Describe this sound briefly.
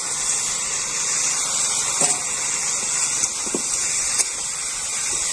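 Pieces of goat head meat sizzling in hot spiced masala in a metal kadai, stirred with a steel spatula that scrapes and knocks the pan now and then.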